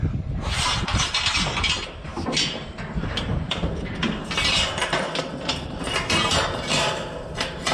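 Galvanized steel livestock panels clanking and rattling as their joints and connecting pins are worked by hand, many sharp metal knocks over a steady low rumble.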